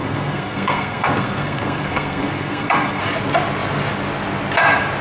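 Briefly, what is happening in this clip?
An upturned cup pressed down through a slice of bread onto a plate, its rim knocking on the plate in about five sharp taps.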